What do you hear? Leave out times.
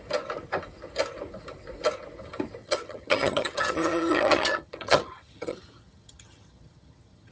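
Brother domestic sewing machine stitching.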